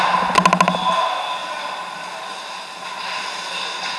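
Ice hockey play in an indoor rink: a quick rattle of about six sharp clicks about half a second in, over the rink's steady hum.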